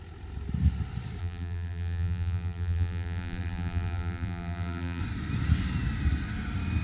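Land Rover Discovery 4 driving slowly past through deep snow, its engine running with a steady low rumble. A dull knock about half a second in.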